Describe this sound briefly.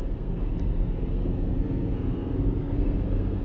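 A car driving along a road at steady speed: a continuous low rumble of engine and tyres.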